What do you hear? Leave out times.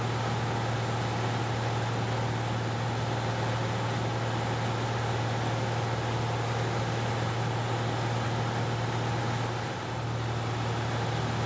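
1961 Cessna 172B's Continental O-300 six-cylinder engine and propeller droning steadily in flight, heard inside the cabin, with a strong low hum.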